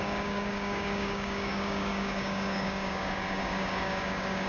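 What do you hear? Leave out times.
Fun Cup race car's engine heard from inside the cockpit, accelerating hard.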